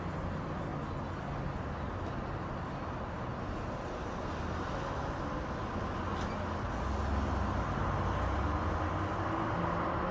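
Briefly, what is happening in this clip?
Steady wash of distant motorway traffic: tyre and engine noise from many vehicles blended together over a low rumble.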